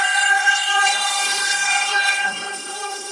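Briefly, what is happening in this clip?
Twelve-head four-axis CNC wood router carving turned balusters: the spindles run with a steady high whine over the noise of the cutters in the wood.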